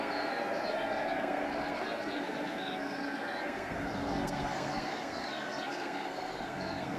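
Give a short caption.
Jet airliner engines throughout.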